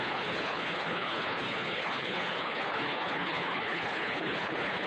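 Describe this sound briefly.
Steady hiss of heavy rain.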